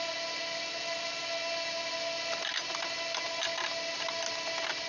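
Irregular light metal clicks and clinks of a strut tower bar and its bolts being handled and fitted into place, starting about two and a half seconds in, over a steady hum.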